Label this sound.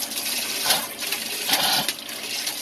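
faucet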